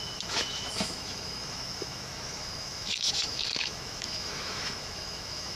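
1984 Panasonic Lancelot F-4225 ceiling fan with a cast-aluminium spinner motor, running on its low speed and almost silent. A steady high-pitched tone runs throughout, with a few sharp ticks near the start and a quick cluster of them about three seconds in.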